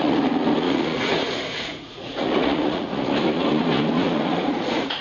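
The plastic wheels of a child's ride-on twist car rolling over a wooden floor, with a short lull a little before halfway.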